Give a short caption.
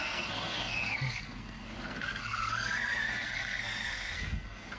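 Redcat Camo TT Pro RC trophy truck on a 3S LiPo, its brushless motor and drivetrain whining as it throttles up and lets off. The pitch climbs and falls again and again.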